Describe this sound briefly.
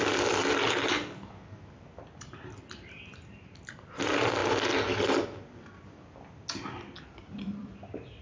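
A person slurping watery rice (phena bhat, rice in its starch water) straight from a steel plate.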